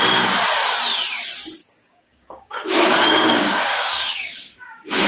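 Corded electric drill running in three bursts of about two seconds with short pauses between, working into the top panel of a melamine-faced particleboard cabinet. In each burst the motor's pitch starts high and sinks.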